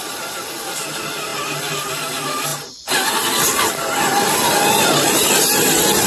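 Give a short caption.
Redcat Everest Gen7 RC crawler truck driving over creek rocks and wet ground. Its brushed electric motor and gear drivetrain whine and grind, rising and falling with the throttle.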